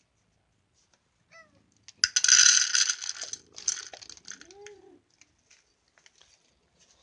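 Dry pet kibble poured from a cup into a feeding bowl: a loud rattling rush about two seconds in, lasting under two seconds, with a few scattered pellets after it. A short, faint cat meow follows about four and a half seconds in.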